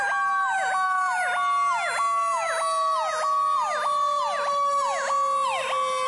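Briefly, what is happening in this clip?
Fire truck sirens sounding together.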